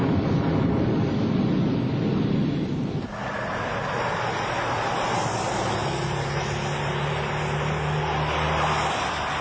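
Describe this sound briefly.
Jet airliner taking off, its engines a loud rush with a sweeping pitch.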